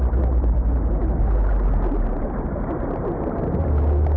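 Hydrophone recording of a blue whale played over a loudspeaker: heavy rumbling underwater noise over a deep hum that weakens about two seconds in and swells again near the end, the noise masking the whale's very low call.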